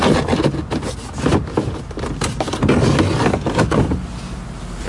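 Plastic instrument-panel bezel of a 1999 Toyota 4Runner being wiggled free of the dash: irregular clicks, knocks and scraping of plastic on plastic, quieter over the last second or so.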